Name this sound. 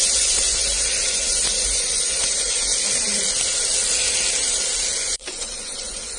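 frying food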